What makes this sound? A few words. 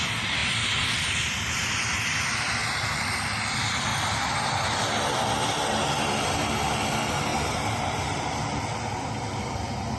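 airplane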